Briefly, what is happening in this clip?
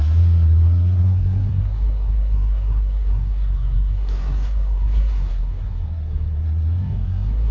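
A car driving.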